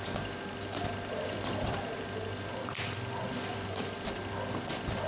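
Clear slime being poked with a makeup applicator wand and then pinched and pressed with the fingers: faint, irregular sticky clicks and pops, the sharpest about two and a half seconds in.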